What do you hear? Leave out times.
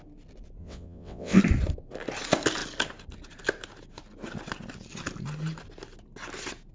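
A cardboard trading-card repack box being torn open by hand.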